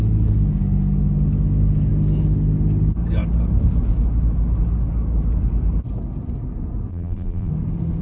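Car engine and road noise heard from inside a moving car. The engine note drops about two and a half seconds in, the noise eases off around five and a half seconds in as the car slows, and the engine builds again near the end.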